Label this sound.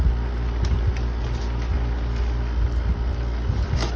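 plastic packaging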